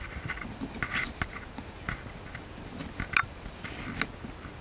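A thin pry tool scraping and clicking against a metal clip that holds down vehicle floor carpet as the clip is pried up, with one sharp click about three seconds in and a smaller one a second later.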